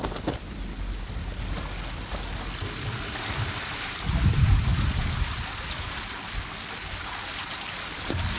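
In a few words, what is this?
fire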